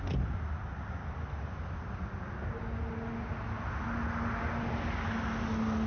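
A car door shuts with a single knock, then a car's engine hum and road noise run on, growing slowly louder toward the end.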